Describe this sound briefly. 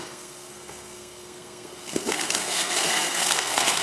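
Crumpled packing paper rustling and crinkling as a hand digs through it in a cardboard shipping box.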